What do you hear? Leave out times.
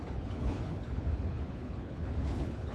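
Freight train of autorack cars rolling past: a steady rumble of steel wheels on rail, with a few sharper clacks.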